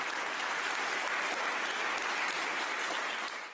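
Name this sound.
applause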